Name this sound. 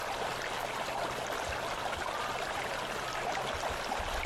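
water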